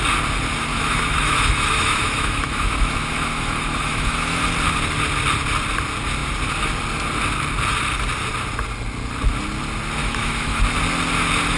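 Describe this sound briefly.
Quad ATV engine running as it is ridden, its revs rising and falling several times as the rider accelerates and eases off.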